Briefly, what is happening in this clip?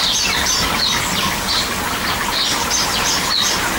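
Small birds chirping in quick, busy runs of short high notes.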